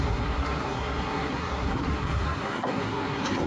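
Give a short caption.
Mack LR garbage truck with a Heil Sierra front-loader body and Curotto-Can arm working its cart route: the diesel engine and hydraulics run with steady whining tones, broken by several sharp bangs of carts being grabbed and dumped.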